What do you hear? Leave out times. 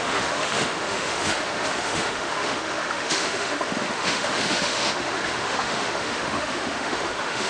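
Steady rushing wind noise, with brief rustles of clothing and snow as a person shifts about and gets to his feet.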